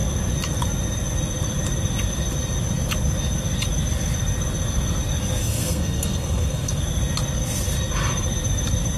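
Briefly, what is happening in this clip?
Steady insect drone, one unbroken high tone, over a low steady rumble, with scattered light clicks and rustles of leaves being handled.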